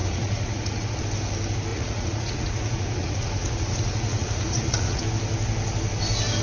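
Marinated chicken pieces frying in hot oil in a kadai: a steady gentle bubbling and sizzle with scattered small crackles over a low steady hum. Near the end, metal tongs tick against the pan as pieces are lifted out.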